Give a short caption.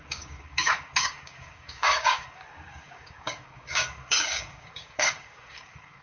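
Metal spoon scraping and clinking against a wok while stirring a thick mix of grated jackfruit, coconut milk and dried anchovies. The sharp strokes come repeatedly at an uneven pace.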